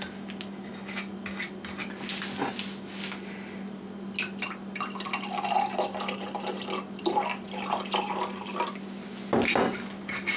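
Sorrel drink poured from a glass gallon jug into a stemless wine glass, glugging and splashing through the middle after a click as the cap comes off. A little before the end the heavy jug is set down on the counter with a loud knock.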